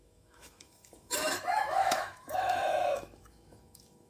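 A rooster crowing once, in two drawn-out parts, starting about a second in and lasting about two seconds.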